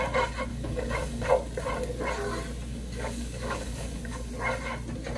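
Chopped onion sautéing in oil in a nonstick pot, sizzling while a spoon scrapes and stirs through it in repeated strokes, about two a second.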